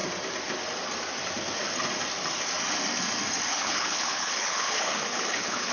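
Hornby OO-gauge Hogwarts Express model locomotive running round the layout: a steady whirr of its small electric motor with the rush of wheels on the rails, growing a little louder.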